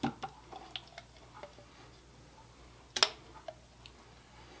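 A spatula scraping sour cream out of its tub into a stainless steel stand-mixer bowl: a few soft clicks and taps, with one sharper knock about three seconds in.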